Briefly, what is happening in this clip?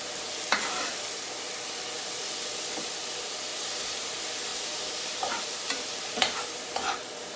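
Prawns, onion and tomato sizzling steadily in a frying pan as they sauté.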